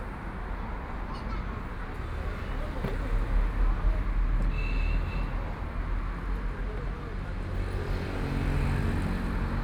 Fuxing Road, Shanghai - walking in the Street
Walking on the street, Community-mall, Binaural recordings, Zoom H6+ Soundman OKM II
Shanghai, China, 1 December 2013, 12:29